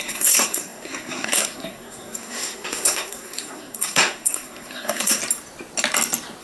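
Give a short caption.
Irregular metal clinks and knocks from aluminium linkage bars and bolts being handled and fitted onto a plywood clamp mechanism, some with a short metallic ring.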